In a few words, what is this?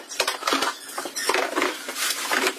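cardboard boxes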